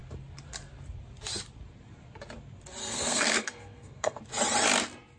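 A handheld power tool running in two short bursts, after a few light clicks of handling.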